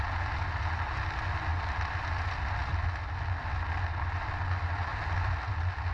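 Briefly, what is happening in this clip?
Steady road and engine rumble heard inside a car driving through a heavy downpour, with rain hitting the windshield and roof.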